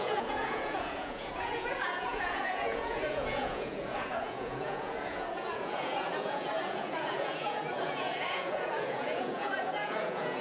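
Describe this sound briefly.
Many people talking at once in a room, a steady, unbroken chatter of overlapping voices with no single speaker standing out.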